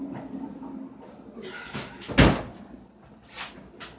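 A single loud thump about two and a half seconds in, then a softer knock about a second later.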